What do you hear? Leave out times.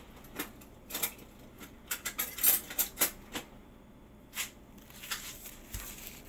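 Irregular clicks, taps and clatters of kitchen utensils and small items being handled.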